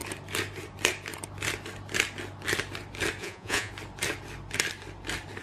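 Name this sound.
pepper mill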